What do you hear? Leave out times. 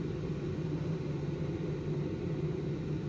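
Steady jet-engine and airflow roar heard inside the cabin of a Boeing 757-200 in flight on descent, with a low drone.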